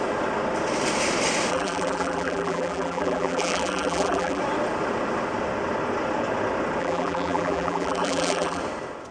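A heavy vehicle's engine running close by, steady, with short hisses a few times, until it drops away about a second before the end.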